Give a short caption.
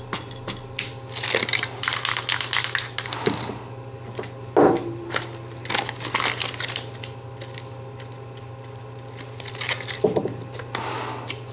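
Crumpled paper crinkling and rustling as it is dabbed and pressed onto the wet spray paint, in irregular bursts with scattered sharp clicks, over a steady low hum.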